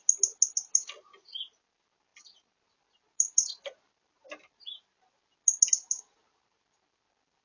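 European goldfinches calling in three quick runs of high, rapid twittering notes, with a few sharp clicks in between.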